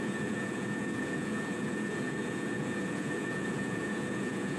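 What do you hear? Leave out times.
Xenetech XLT laser engraver running while it engraves: a steady machine whirr with a constant high whine that does not change.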